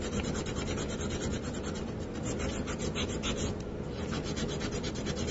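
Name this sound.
nail file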